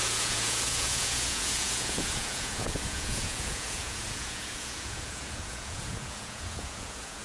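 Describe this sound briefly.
A car driving past on the street.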